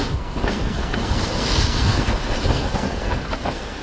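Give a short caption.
Wind buffeting the camera microphone while a mountain bike rolls down a wet dirt trail, a rushing rumble that rises and falls.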